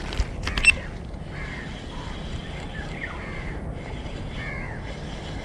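A crow cawing repeatedly, a short call about every second and a half. There are two sharp clicks about half a second in.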